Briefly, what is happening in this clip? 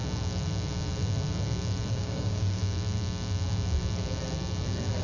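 Steady electrical mains hum and buzz, a stack of low tones that holds at an even level throughout.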